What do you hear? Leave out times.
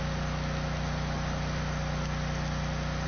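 Electric arc welding on steel.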